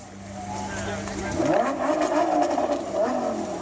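Lamborghini Gallardo's V10 idling, then revved up and down several times from about one and a half seconds in.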